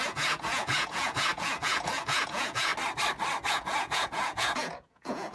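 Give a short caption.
Brass-backed backsaw cutting into a wooden block by hand, in quick back-and-forth strokes with a few short pauses.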